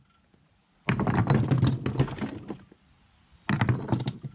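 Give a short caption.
Old bricks being tossed into a cart, clattering and clunking onto the bricks already in the load.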